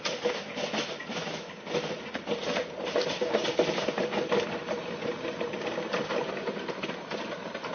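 Little Engines 2-6-0 live steam locomotive running, a rapid, uneven clatter of sharp ticks over a steady hum.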